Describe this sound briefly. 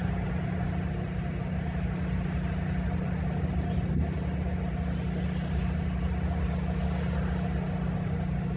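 Steady low outdoor rumble.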